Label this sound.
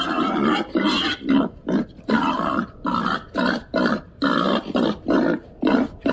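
babirusa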